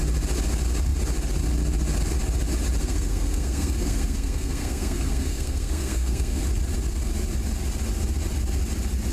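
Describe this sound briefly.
Car driving along at a steady pace: a steady low rumble of engine and road noise, with a faint engine note that rises and falls only a little.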